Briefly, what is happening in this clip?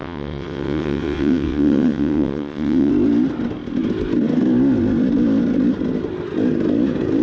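Enduro dirt bike engine ridden on a trail, its revs rising and falling continually as the rider works the throttle, with a few short knocks.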